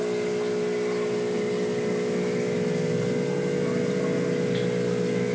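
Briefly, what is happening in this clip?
Aquarium pump humming steadily at a few fixed pitches.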